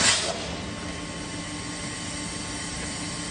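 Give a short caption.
Hydraulic blow-moulding machine running with a steady hum and hiss.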